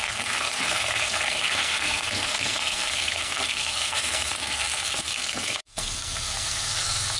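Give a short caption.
Espada (cutlassfish) pieces frying in a pan, a steady crackling sizzle with a spatula clicking and scraping against the pan as the pieces are turned.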